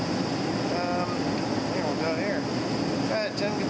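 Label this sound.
pry bar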